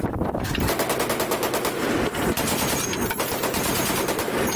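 M2 .50-calibre heavy machine gun firing in rapid, sustained automatic bursts, a fast even stream of shots that begins about half a second in.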